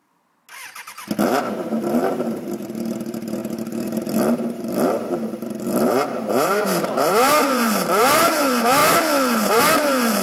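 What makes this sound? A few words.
motorcycle engine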